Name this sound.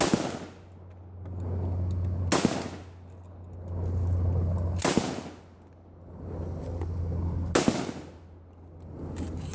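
rifle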